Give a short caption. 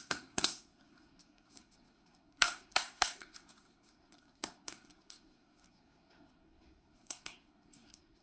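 Plastic shell and printed wrapper of a Double Fun candy egg crackling and crinkling as gloved fingers pick at it to open it. The sharp crinkles come in clusters.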